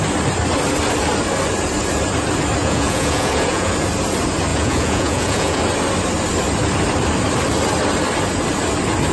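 PK54-55 automatic business card cutting and collating machine running steadily, feeding printed card sheets along its roller-guided conveyor toward its rotary slitting knives: a continuous, loud mechanical running noise.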